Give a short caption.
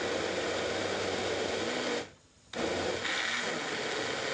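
Countertop blender running, puréeing a chili sauce mix of peppers, garlic and oil.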